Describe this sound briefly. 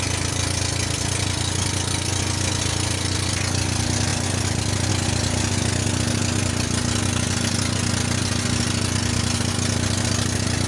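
Inboard engine of a motorized outrigger fishing boat (bangka) running steadily under way.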